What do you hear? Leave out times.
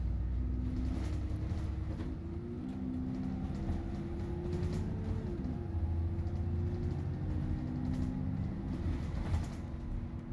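Cabin sound aboard an Alexander Dennis Trident 2/Enviro 400 diesel double-decker bus on the move.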